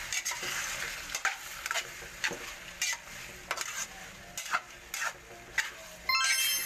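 Diced chicken and hot dog pieces sizzling in an aluminium frying pan while a metal spatula stirs them, scraping and clicking against the pan. A short chime sounds near the end.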